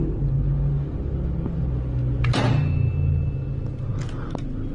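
A single sharp shot from a small rifle about two and a half seconds in, followed by a brief high ringing; a fainter click comes about two seconds later, over a low steady hum.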